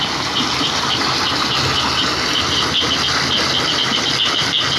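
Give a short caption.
Night chorus of frogs and insects.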